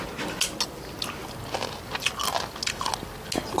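A man chewing a mouthful of rooster curry close to a clip-on microphone: irregular wet smacks and clicks of the mouth. A word is spoken just at the end.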